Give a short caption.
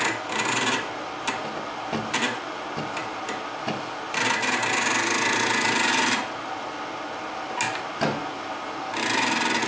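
Small stepper motor of a salvaged CD/DVD drive's laser sled, driven through an H-bridge, buzzing and rasping in irregular stop-start bursts as its speed follows the mouse's sideways movement.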